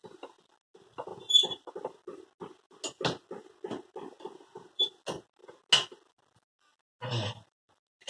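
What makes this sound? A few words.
knocking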